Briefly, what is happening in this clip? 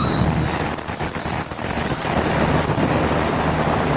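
Cessna 172 cabin.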